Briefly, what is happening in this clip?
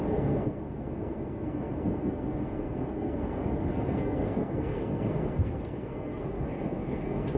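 Interior running noise of a Stockholm Metro C15 train underway: a steady rumble of wheels on rail with a constant hum and scattered clicks.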